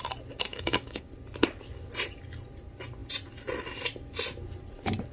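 Close-up eating of boiled crab legs: chewing and wet mouth sounds with irregular, short, sharp clicks and crackles scattered through, as the meat is pulled from the shell with the mouth.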